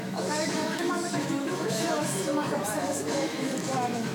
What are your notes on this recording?
praha, shopping mall, h&m, closing hour